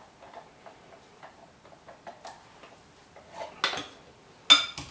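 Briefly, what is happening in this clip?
Wooden spatula scraping ground bologna out of a blender jar, with scattered taps and knocks of spatula and jar.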